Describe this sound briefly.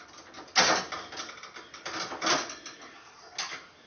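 Plastic packaging crinkling and rustling in bursts as hands work a small package open.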